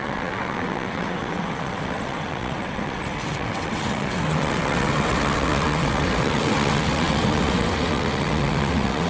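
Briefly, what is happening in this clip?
Road traffic of diesel buses, a coach and cars passing, engines and tyres running steadily.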